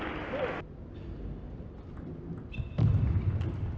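Table tennis rally in an arena: a few light clicks of the ball on bat and table, then about three seconds in a sudden loud knock followed by a burst of crowd noise as the point ends.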